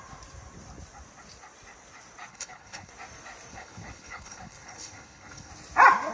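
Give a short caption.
Dog barking in short, sharp barks.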